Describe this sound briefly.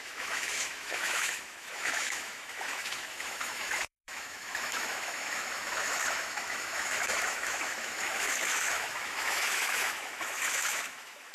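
Footsteps wading through shallow floodwater, splashing and sloshing in irregular bursts.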